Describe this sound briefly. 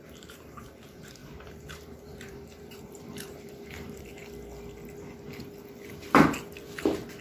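Crisp fried lumpia (spring rolls) being bitten and chewed: scattered short crunches.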